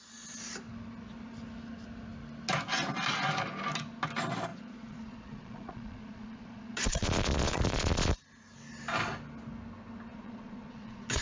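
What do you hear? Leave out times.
MIG welder tack-welding steel horseshoe pieces.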